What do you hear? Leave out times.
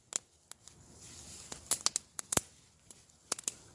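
Wood campfire crackling.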